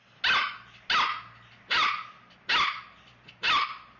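A spitz-type puppy barking: five sharp barks, evenly spaced a little under a second apart.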